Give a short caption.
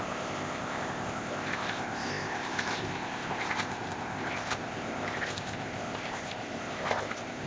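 Steady rushing noise of a swollen, flooding river's muddy water, with a few faint ticks scattered through it.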